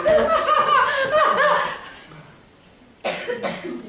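A single voice laughing loudly in repeated pitched bursts, dying away about two seconds in, then a short rough cough a little past three seconds in.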